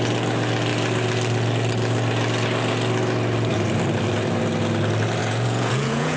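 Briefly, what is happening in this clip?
Mega truck's engine running.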